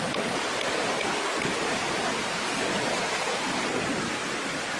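Steady rushing outdoor background noise, with four sharp, light taps in the first second and a half, about two a second.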